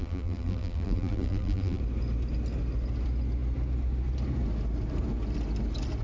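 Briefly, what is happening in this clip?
Hyundai H100 motorhome driving, its engine running steadily under road noise.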